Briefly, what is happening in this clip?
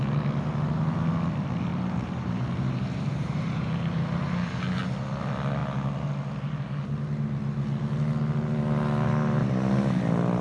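Several small kart engines racing together in a steady buzz, their pitch rising and falling as the karts speed up and slow down.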